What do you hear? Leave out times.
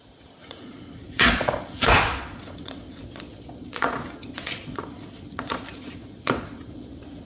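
Kitchen knife chopping fruit on a plastic cutting board.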